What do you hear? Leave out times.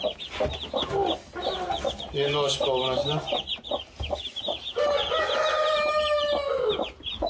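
Roosters clucking.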